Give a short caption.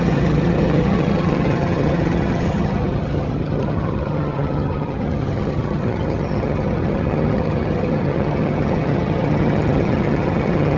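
Interior sound of a 1997 Mercedes-Benz O405 GN2 articulated bus under way.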